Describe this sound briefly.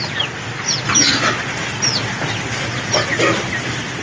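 Backyard chickens clucking, with many short, falling high chirps scattered through.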